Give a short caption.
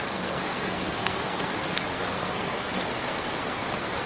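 Pork intestines and pork belly sizzling on a hot grill pan.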